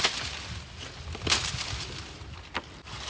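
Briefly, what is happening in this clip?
Splashing and sloshing of hands and feet in a shallow, muddy ditch while feeling for catfish, with about four sharp splashes.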